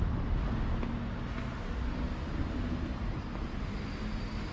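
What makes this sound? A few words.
road traffic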